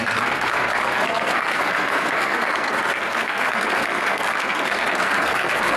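A large audience of schoolchildren applauding steadily.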